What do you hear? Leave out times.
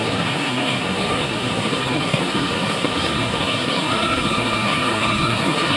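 Lovol backhoe loader's diesel engine running steadily under hydraulic load as the boom and stabiliser legs lever the machine down off a dump truck, with steady high tones over the engine noise.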